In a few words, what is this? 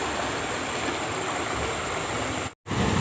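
rooster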